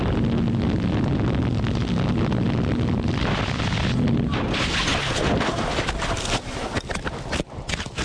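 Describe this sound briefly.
Sport motorcycle running at speed, heard from on board, with its engine note under heavy wind noise.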